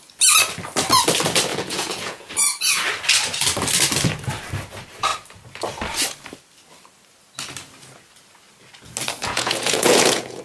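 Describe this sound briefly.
Heaps of small rubber ducks rattling, knocking together and tumbling as a beagle roots through them and bites at them.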